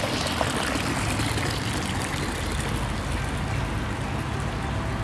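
Water pouring from a fountain spout into a basin, a steady splashing trickle.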